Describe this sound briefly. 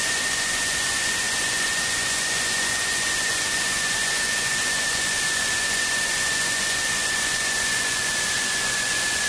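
Steady rushing hiss inside a Symphony light aircraft's cabin on approach.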